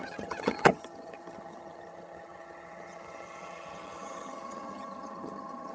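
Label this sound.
car door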